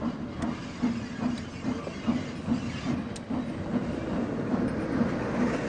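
Steam locomotive working a train, its exhaust chuffing in a steady beat of about two to three a second, with a few sharp clicks.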